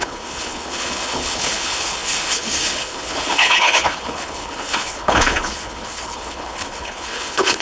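A goat bleats once, a short wavering call about three and a half seconds in. Scattered rustling and light knocks come from goats moving about on straw bedding.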